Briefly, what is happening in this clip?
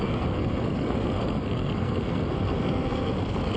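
Kreidler Van Veen racing motorcycle's small two-stroke engine at full throttle on track.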